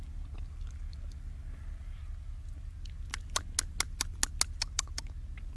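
Mouth clicks as a man stretches his mouth and jaw wide and works them around: about a dozen sharp, wet clicks of tongue and lips, roughly six a second, starting a little past halfway, over a steady low rumble.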